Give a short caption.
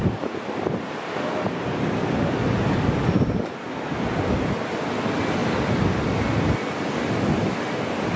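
Ocean surf breaking, a steady roar of wave noise, with wind buffeting the microphone in gusts.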